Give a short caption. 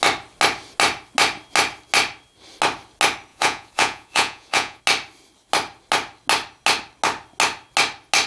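Blacksmith's hand hammer striking a small red-hot iron bar held in tongs on the anvil face.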